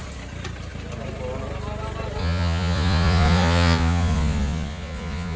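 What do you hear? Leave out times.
Off-road 4x4 jeep's engine revving hard and easing off again and again as it is driven over rough, muddy ground, the pitch climbing and dropping with each burst.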